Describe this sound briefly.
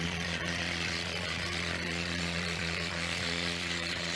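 Pulling tractor's diesel engine running hard under load, its pitch held steady and high as it drags a weight-transfer sled down the track.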